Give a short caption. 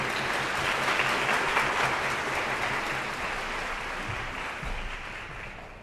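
Audience applause in a concert hall.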